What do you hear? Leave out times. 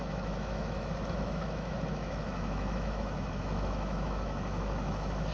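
JCB 3DX backhoe loader's diesel engine running steadily under load while its rear backhoe arm digs into the soil of a hillside cut.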